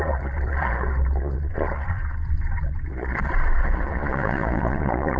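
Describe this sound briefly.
Swimmers moving in a pool heard from underwater: a muffled, steady low rumble with bubbling, splashing and small knocks.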